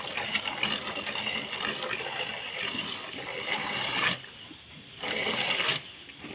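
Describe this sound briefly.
Milk squirting from a cow's teats into a plastic bucket during hand milking, a continuous rapid splashing of jets into the milk already in the pail.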